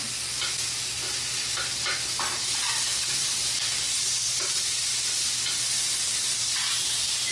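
Food sizzling steadily in a frying pan, with scattered light clicks of chopsticks or tongs against the pan.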